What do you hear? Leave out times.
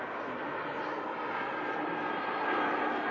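Airbus Beluga's jet engines running in flight, a steady rushing roar with a high whine.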